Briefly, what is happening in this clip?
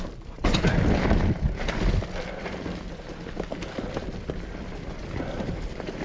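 Norco Torrent hardtail mountain bike being ridden on a damp dirt trail.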